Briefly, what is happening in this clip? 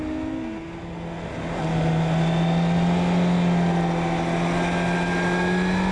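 Suzuki Bandit 600's inline-four engine running at steady high revs under way, with wind rushing over the microphone.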